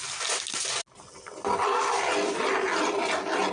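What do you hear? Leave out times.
Cooking sounds from short spliced clips of a metal pot of tteokbokki rice cakes: water and sauce bubbling, with a spoon clinking and scraping against the pot.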